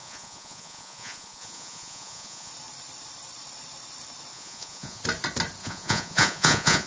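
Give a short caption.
A thin pancake sizzling steadily in hot oil in a black pan. A metal spatula scrapes and knocks against the pan a few times.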